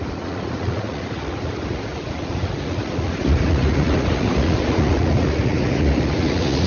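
Atlantic Ocean surf breaking and washing over rocks below a cliff, a steady rushing wash. About halfway through it grows louder and deeper, with wind rumbling on the microphone.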